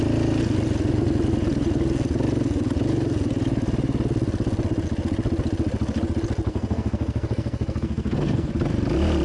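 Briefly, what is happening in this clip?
Yamaha Raptor 700 ATV's single-cylinder four-stroke engine running under way, its pitch wavering with the throttle.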